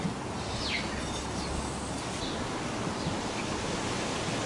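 Outdoor ambience: steady wind noise with a low rumble, and a few faint short clicks.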